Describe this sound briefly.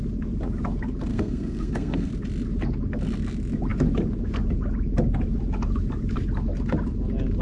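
Small fishing boat's outboard motor running steadily at trolling speed, with water washing along the hull and scattered knocks and clicks from gear being handled aboard.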